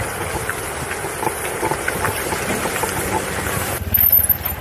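Off-road electric skateboard rolling over rough ground, with low rumble and scattered crunches from the wheels and wind on the microphone. The sound changes abruptly about four seconds in, with a few louder knocks.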